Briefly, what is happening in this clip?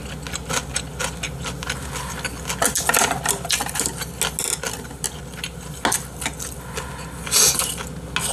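Eating sounds: chewing.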